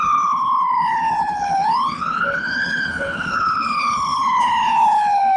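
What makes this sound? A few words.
fire engine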